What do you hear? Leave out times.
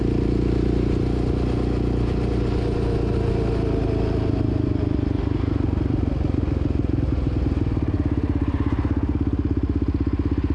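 Yamaha Raptor 700 quad's single-cylinder four-stroke engine running under way at a steady road speed. The engine note holds fairly even, with small rises and falls in pitch.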